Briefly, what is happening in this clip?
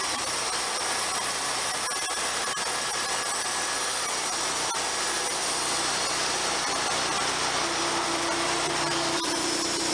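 Wood-Mizer LT40 Hydraulic portable bandsaw mill running, its band blade sawing steadily along a log in one continuous cut.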